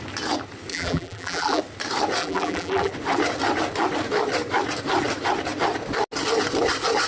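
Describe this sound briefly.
Metal spatula scraping and stirring chili paste around a wok, in two long runs of quick rasping strokes.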